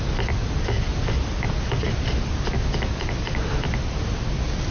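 Paintbrush stirring watered-down acrylic paint in a small plastic palette well, the brush clicking against the plastic in a quick, irregular run of light ticks that dies away about four seconds in.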